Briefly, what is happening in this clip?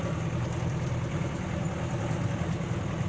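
Diesel engine of a Mahindra Major jeep, running steadily at idle.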